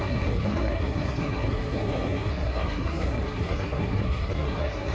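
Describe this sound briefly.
Covered hopper cars of a long potash freight train rolling past, a steady rumble of steel wheels on the rails.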